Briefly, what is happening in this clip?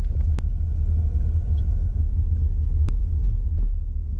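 Road rumble inside a moving car's cabin: a steady deep drone of tyres on the road.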